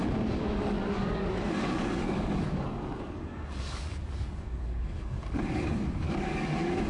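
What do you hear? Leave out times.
Dirt bike motor running under way, its pitch rising with the throttle several times, with heavy wind noise on the microphone.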